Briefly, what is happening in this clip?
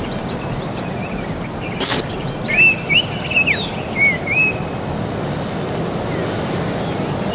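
Outdoor ambience of scattered bird chirps and insect trills over a steady background hiss.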